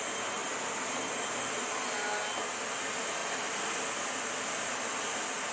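Upright vacuum cleaner running with a steady rushing noise and a high motor whine. Near the end it is switched off, and the motor's whine falls in pitch as it spins down.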